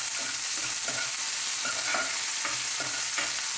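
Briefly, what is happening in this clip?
Sliced garlic, shallots and curry leaves sizzling in hot coconut oil in a nonstick frying pan.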